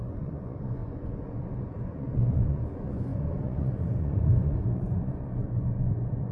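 Road and engine noise inside a moving Toyota car's cabin: a steady low rumble.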